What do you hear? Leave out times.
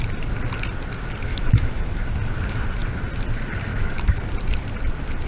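Two-dog sled sliding along a snowy road at a run: a steady rumble and hiss from the sled on the snow, with scattered small clicks and rattles.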